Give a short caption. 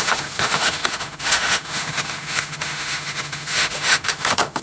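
Close-up paper handling: a postcard and kraft paper envelopes being picked up, turned over and set down, with rustling, crinkling and a few sharp taps.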